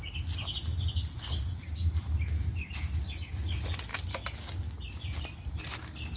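Small birds chirping in short, high, repeated phrases throughout, over a steady low rumble, with scattered light clicks and crunches from the dry leaf litter.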